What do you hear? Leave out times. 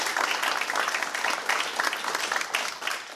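Audience applauding, a roomful of people clapping.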